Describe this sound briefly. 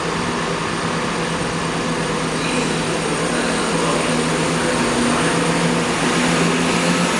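Diesel train engines running at a station platform.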